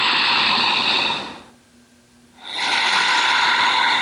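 A woman breathing strongly through the nose: a long inhale ending about one and a half seconds in, a second of near silence, then a long exhale. The breaths are paced at about three seconds each, as in a guided breathwork round.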